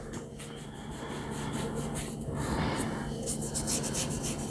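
Acrylic paint pen nib rubbing across sketchbook paper in repeated strokes.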